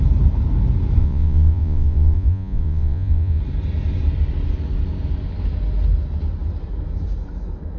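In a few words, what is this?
car interior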